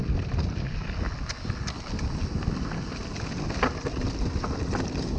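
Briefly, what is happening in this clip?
Wind buffeting the camera microphone over the rumble of mountain bike tyres on a dirt trail, with scattered clicks and rattles from the bike.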